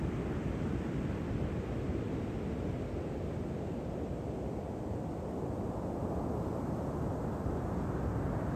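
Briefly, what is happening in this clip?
Pacific Ocean surf breaking on a sandy beach: a steady low rush of waves.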